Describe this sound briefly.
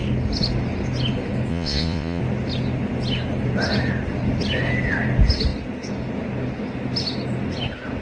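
Small birds chirping.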